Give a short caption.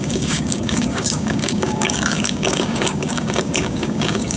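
Close-miked chewing of a mouthful of soft bread: many small wet mouth clicks and smacks over a low steady hum.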